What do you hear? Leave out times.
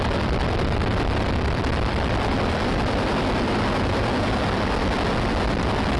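Helicopter engine and rotor running loud and steady, heard from aboard.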